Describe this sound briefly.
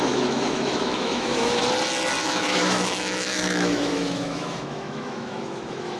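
Open-wheel modified race cars running at racing speed on a short oval, their engine notes swelling and fading several times as the pack passes and goes around the track, the pitch sweeping up and down with each pass.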